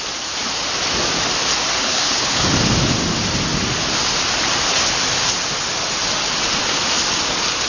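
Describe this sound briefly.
Heavy thunderstorm rain pouring steadily, a dense hiss of rain on the porch roof, yard and trees.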